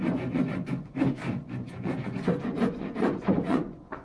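A wooden board scraping and rubbing, a quick run of rough, irregular strokes that breaks off just before the end.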